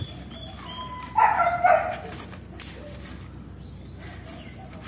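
Two quick dog barks about one and a half seconds in, followed by a single sharp click.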